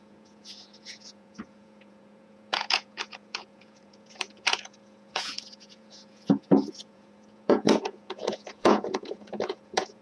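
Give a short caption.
A homemade wooden sanding block and sanding belt being handled on a tabletop: scattered knocks and clicks as the block is picked up and set down.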